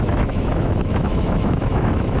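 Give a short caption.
Wind rushing over the helmet- or bike-mounted camera microphone on a moving motorcycle, steady throughout, over the low running of the Yamaha MT-09 Tracer's three-cylinder engine at a cruise.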